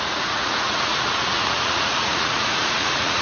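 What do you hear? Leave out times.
A steady, even hiss of noise that holds unchanged throughout, with no distinct sounds standing out.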